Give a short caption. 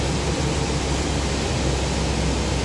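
Cabin sound of a 2012 Gillig Advantage low-floor transit bus under way: a steady engine and drivetrain drone over road noise, with a few faint rattles.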